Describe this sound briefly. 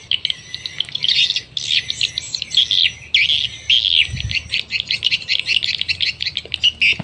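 Recorded swiftlet calls, the 'tarik senja' lure track for young swiftlets mixed with roosting (inap) sounds, played through the horn tweeters of a Piro MW-88 swiftlet sound player: dense, continuous high chirping and twittering, with piik calls that belong to the track itself.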